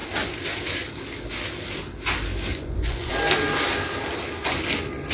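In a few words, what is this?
paper kites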